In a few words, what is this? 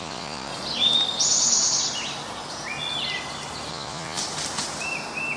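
songbird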